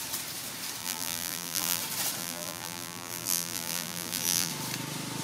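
Dry leaf litter rustling and crackling under a macaque's feet as it walks with a baby clinging to its belly, with a few short high chirps. A low steady hum grows in near the end.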